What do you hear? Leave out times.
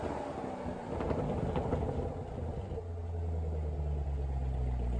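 C7 Corvette Stingray's LT1 V8 cold-starting through an AWE off-road X-pipe with the secondary cats removed.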